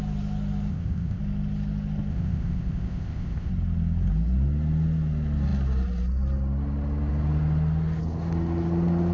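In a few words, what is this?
car engine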